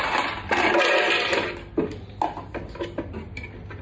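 Ice cubes clattering into a plastic blender jar, a loud rattle over the first second and a half, followed by scattered clicks and knocks as the jar's lid is pressed on.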